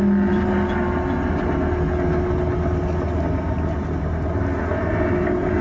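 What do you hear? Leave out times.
A compact track loader tipping a bucket of limestone riprap onto a barge deck.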